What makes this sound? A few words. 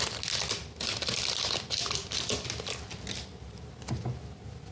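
card pack wrapper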